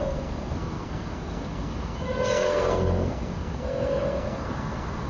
Arbesbach, Arbesbach, Österreich - All along the watchtower
A metal flag that sits on an old watchtower and mourns with the wind since forever.
Bezirk Zwettl, Niederösterreich, Österreich, 2 July